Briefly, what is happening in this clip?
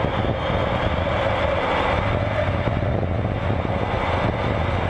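Electric motor and propeller of a battery-powered RC model airplane running steadily, heard from on board, mixed with a noisy rush of air.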